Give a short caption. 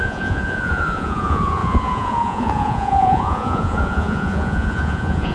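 Emergency vehicle siren wailing: a tone that jumps up quickly, climbs slowly.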